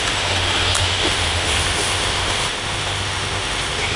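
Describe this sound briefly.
Steady rushing outdoor background noise, like running water.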